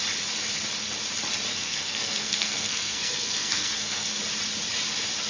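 Oil sizzling steadily in a hot frying pan.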